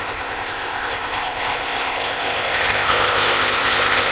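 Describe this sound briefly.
Magnetic stirrer spinning a magnetic stir bar in a plastic food container of alcohol, the bar rattling against an unsmoothed nub moulded in the container's bottom.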